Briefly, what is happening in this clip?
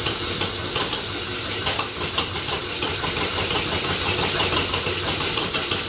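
Homemade Scotch yoke flywheel engine being turned over by belt from a motor, a steady hum under fast crackling ticks, while it tries to fire without running on its own. The owner puts this down to timing, choke and perhaps compression issues still to be worked out.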